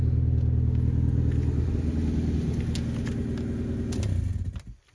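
Mazda MX-5 Miata mk2's four-cylinder engine idling steadily, then switched off with the key and dying away about four and a half seconds in.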